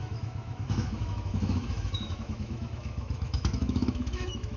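Royal Enfield Bullet's single-cylinder engine running with a steady, low thumping beat as the motorcycle rides off slowly with two people aboard.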